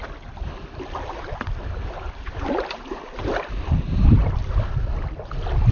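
Wind buffeting the microphone in gusts, strongest about four seconds in and again near the end, over lake water lapping at the shoreline.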